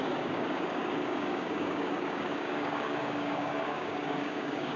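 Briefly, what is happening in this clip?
Medical helicopter's engine and rotor running steadily with a low drone as it comes down to land.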